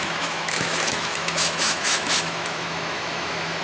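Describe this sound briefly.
Short hissing squirts from a hand spray bottle.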